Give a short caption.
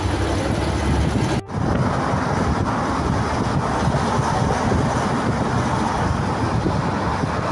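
Steady outdoor noise at a lakeshore, mostly wind on the microphone with traffic behind it and faint voices of people nearby.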